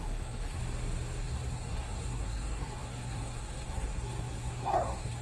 綠屋民宿, 桃米里 Puli Township - In Bed and Breakfasts
In Bed and Breakfasts
Puli Township, Nantou County, Taiwan